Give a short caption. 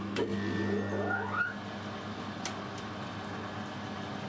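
Metal lathe power-tapping a thread into an aluminium alloy bar, with the tap held in a tailstock collet chuck.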